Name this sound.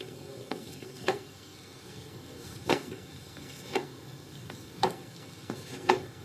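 stirring pan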